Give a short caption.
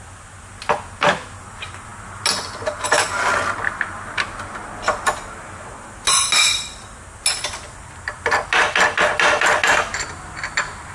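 Steel tools and vise parts clinking and knocking against a milling vise and rotary table: scattered sharp metal knocks.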